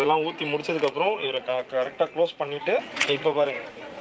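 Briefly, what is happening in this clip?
A man talking.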